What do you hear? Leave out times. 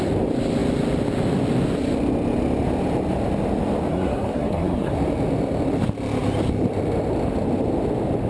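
A 2005 Bombardier DS650X quad's single-cylinder four-stroke engine running loud and close while the quad is ridden, its note rising and falling with the throttle.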